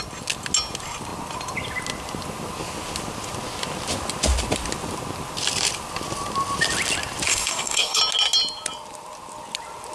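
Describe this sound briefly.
Wire pot lifter and a small Lodge cast iron skillet clinking together.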